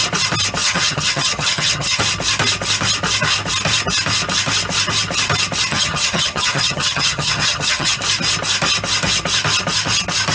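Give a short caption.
Rapidor vintage power hacksaw sawing through steel plate: the blade rasps back and forth in the cut in a steady, even rhythm, with a steady low hum underneath.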